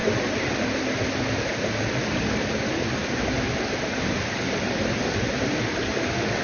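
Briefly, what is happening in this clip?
Mountain stream running steadily, an even rushing of water with no breaks.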